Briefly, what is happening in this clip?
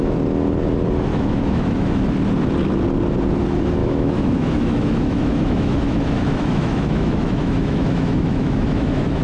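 Motorcycle engine running at road speed, its pitch rising and falling several times with the throttle, over steady wind rush.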